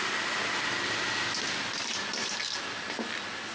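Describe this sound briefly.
A spoon clinking and scraping in a steel mixing bowl as pickled fruit is tossed in chilli sauce and spooned out, in irregular clusters of short clicks over steady background noise.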